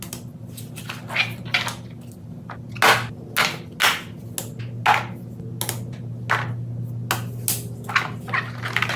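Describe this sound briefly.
Fidget toys, silicone pop-its among them, being set down, slid and picked up by hand on a foam board: irregular taps and clicks, some sharper than others, over a faint steady low hum.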